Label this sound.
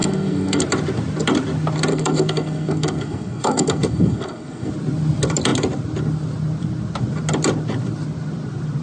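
hand tools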